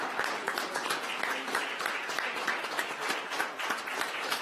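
Applause from a roomful of people, separate hand claps coming thick and irregular.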